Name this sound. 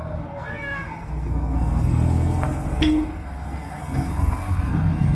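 car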